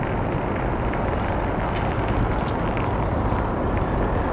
Berlin: Vermessungspunkt Friedel- / Pflügerstraße - Klangvermessung Kreuzkölln ::: 06.12.2011 ::: 15:56
Berlin, Germany, 6 December 2011, 15:56